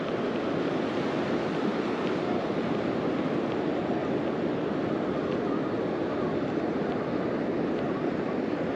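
Steady, even rush of ocean surf washing up a sandy beach.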